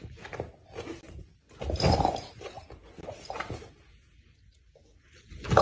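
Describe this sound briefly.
A dachshund puppy playing with a rubber ball and a person's hand on a fabric floor cushion: irregular thumps and rustling, in bursts with short quiet gaps.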